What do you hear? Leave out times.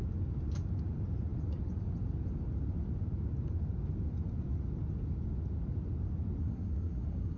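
Airbus A380-842's Rolls-Royce Trent 900 engines and airflow making a steady, loud low rumble.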